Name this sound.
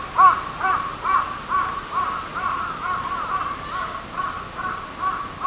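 bird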